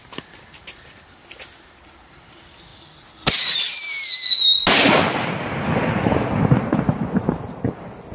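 Firework whistling with a falling pitch for over a second, then a loud bang about five seconds in. The bang's rumbling, crackling echo slowly fades. Faint distant pops come before the whistle.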